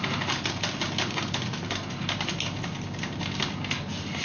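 Fast, irregular crackling and ticking from a pot on a hot stove burner: water trapped under the pot is crackling on the hot surface.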